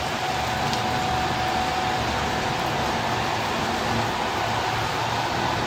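Steady rainy-day street ambience: an even rushing hiss of rain and wet traffic with a low rumble and a faint steady whine.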